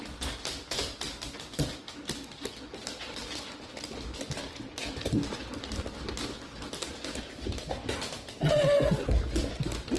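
Dogs' claws clicking and tapping irregularly on a hard floor as the dogs move about. A brief vocal sound comes about eight and a half seconds in.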